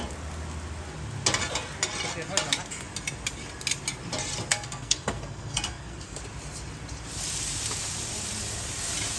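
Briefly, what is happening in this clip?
Two metal spatulas scraping and clacking across a hot flat iron griddle, with frying sizzle.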